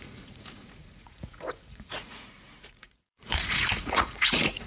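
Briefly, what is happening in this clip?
Eating sounds: a man chewing and crunching mouthfuls of rice and duck curry eaten by hand, in irregular sharp crunches and smacks.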